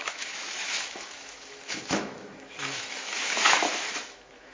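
Plastic bags and wrapping rustling and crinkling as groceries are taken out and set on a table, with the loudest rustle about three and a half seconds in.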